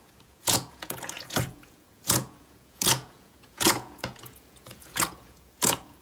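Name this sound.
slime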